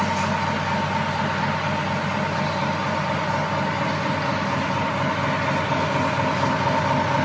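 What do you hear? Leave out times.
Simulated Scania V8 engine idling from the sound module of an RC Scania R730 model truck.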